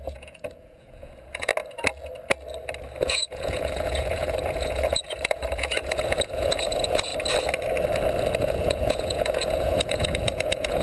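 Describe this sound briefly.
Mountain bike ridden fast down a dirt trail: a steady rush of wind and tyre noise with constant rattling from the bike over bumps.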